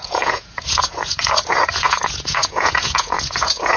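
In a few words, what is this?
grinding stone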